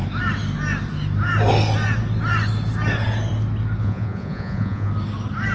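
Crow cawing in a quick series of short calls, thinning out after the first half, over a steady low hum.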